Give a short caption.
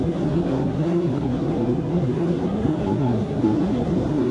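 Steady low roar of a Boeing 737 airliner in flight, engine and airflow noise heard inside the passenger cabin.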